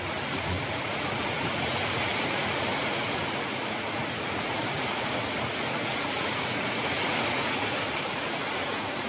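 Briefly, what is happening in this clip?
Heavy rain falling, a steady hiss of downpour.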